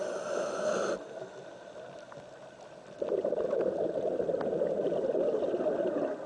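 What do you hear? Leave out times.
Scuba diver breathing through a regulator underwater.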